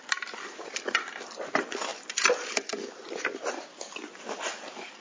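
Children crunching and chewing crisp snacks, spicy Kurkure and potato chips, eaten straight off ceramic plates without hands: a quick, irregular run of crisp crunches and clicks.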